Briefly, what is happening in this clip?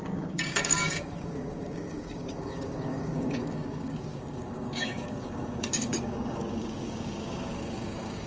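Steady distant rumble of a Boeing 747 jet airliner flying high overhead. Birds chirp now and then, with a short sharp call.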